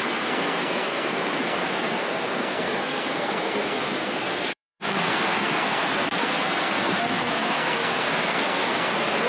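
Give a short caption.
Water rushing steadily over the rocks of a waterfall and its cascading stream.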